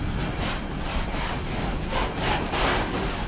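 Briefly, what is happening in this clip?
Loaded container wagons of a freight train rolling past close by: a loud, steady rumble of wheels on rail, broken by frequent irregular clicks and clatter as the wheels cross rail joints.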